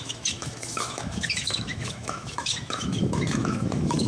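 A quick pickleball rally at the net: paddles hit a hard plastic pickleball in sharp pops, and shoes squeak on the court surface. From about three seconds in, a low background rumble grows louder under the hits.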